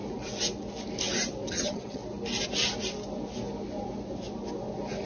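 Hands pressing and rolling a salmon patty through a cornmeal coating on a plate: soft, brief brushing and scraping strokes of the coarse meal, several in the first three seconds and fewer after.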